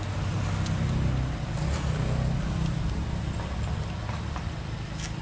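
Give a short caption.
Steady low background rumble, with a few faint light metallic clicks as bolts are turned out of a small engine's crankcase cover by hand.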